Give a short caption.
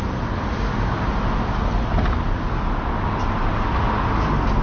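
Road traffic.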